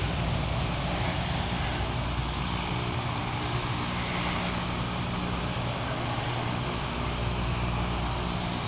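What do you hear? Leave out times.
An aircraft's engines at takeoff power on the runway.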